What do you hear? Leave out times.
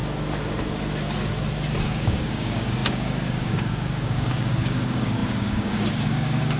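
A steady low mechanical hum, like a motor or engine running.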